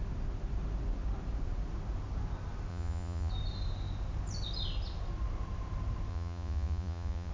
soundscape at new jewish cemetery. sounds of the nearby container station in the background